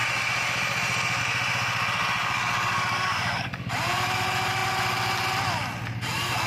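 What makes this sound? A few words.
toy excavator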